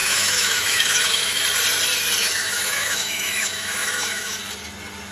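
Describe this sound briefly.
Band saw cutting through a bundle of bamboo tubes packed with coloured wooden pencils, a steady cutting noise over the saw's low hum.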